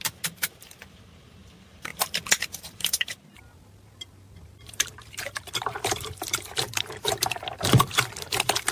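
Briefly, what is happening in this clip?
Hands kneading and poking slime, giving rapid, irregular wet clicks and pops as air pockets in the slime are squeezed and burst, with denser crackling runs in a few places.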